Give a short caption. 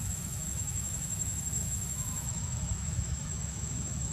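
Insects buzzing steadily at one high pitch, over a constant low rumble.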